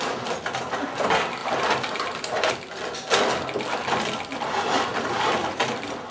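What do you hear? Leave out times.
Tabletop rod hockey game in play: an irregular, continuous clatter of the players' rods turning and sliding, with sharp clicks and knocks of the puck against the figures and boards.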